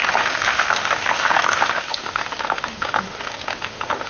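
Turkey pieces deep-frying in hot oil in a pot: a dense crackling sizzle that drops to a quieter crackle about halfway through.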